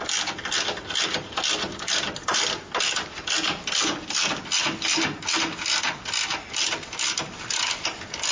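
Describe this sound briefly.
Hand ratchet clicking as a 10 mm bracket bolt is turned.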